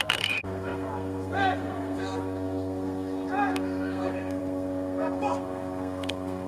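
A steady machine hum with a stack of even overtones that starts abruptly about half a second in and holds level, with distant shouts from players on the field over it.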